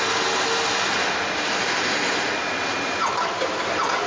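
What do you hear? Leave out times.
Factory assembly-hall noise: a steady hum of machinery with clicks and clinks of tools and metal parts.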